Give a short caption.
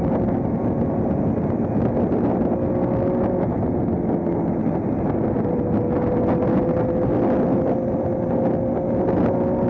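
Motorcycle engine running at highway cruising speed under a steady rush of wind, its note creeping slowly higher as it pulls.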